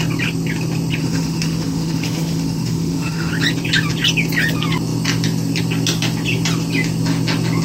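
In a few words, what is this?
budgerigar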